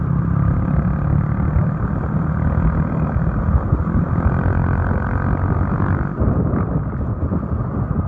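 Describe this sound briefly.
Motorcycle engine running steadily at road speed, heard from on the moving bike with wind and road noise.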